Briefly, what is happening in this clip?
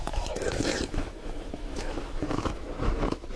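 Close-miked crunching and chewing of ice: a dense, irregular run of crisp crunches as hard ice is bitten and chewed, going on throughout.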